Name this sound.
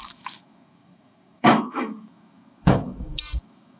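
makeup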